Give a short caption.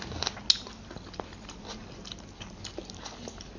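Two people biting into and chewing hard, sour unripe green cherry plums (alcha), with irregular crisp crunches and a few louder bites.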